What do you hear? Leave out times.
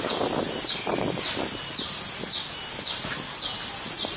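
Swamp ambience.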